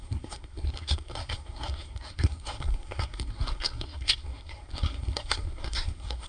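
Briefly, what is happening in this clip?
Close-miked chewing and biting of food by hand, with many sharp mouth clicks and small crunches.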